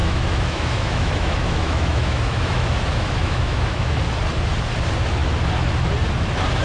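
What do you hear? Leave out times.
Steady wind buffeting a camera mounted high on a sportfishing boat's outrigger, over the low drone of the boat underway at trolling speed and its wake churning below.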